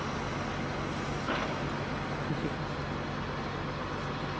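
An engine running steadily, with a sharp knock about one and a half seconds in and a lighter one shortly after.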